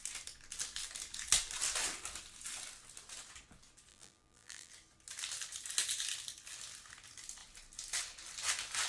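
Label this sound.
card pack wrapper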